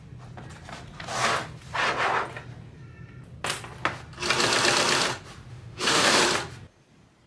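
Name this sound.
sewing machine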